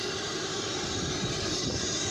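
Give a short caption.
Steam locomotive standing at the platform, with a steady rushing noise from the engine.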